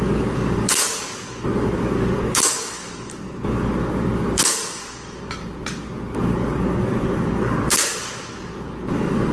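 .177 air rifle firing four sharp shots, one every two to three seconds, each followed by a brief ringing tail.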